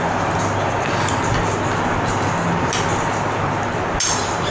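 Spoons and forks clinking lightly against china dinner plates as food is eaten, a few separate clinks with the loudest two near the end, over a steady low hum.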